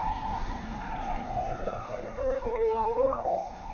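Emergency vehicle siren wailing: a single tone holds high, slides slowly down, then climbs again about three seconds in, over low traffic noise.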